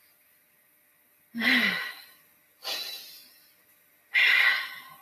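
A woman's three breathy exhalations, like sighs, about one and a half, two and a half and four seconds in, each fading away; the first begins with a short voiced sound.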